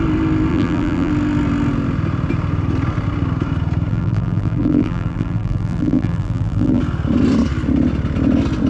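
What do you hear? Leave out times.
Dirt bike engine running while riding a trail, its pitch rising and falling with the throttle.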